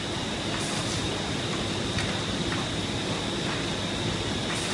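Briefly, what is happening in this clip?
Ding Shung FM-1050 film laminating machine running in production.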